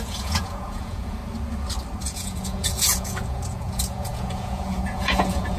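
Light clicks and rustles of chopped cabbage being handled and dropped into a skillet, with one sharper click a little past four and a half seconds in. A steady low hum runs underneath.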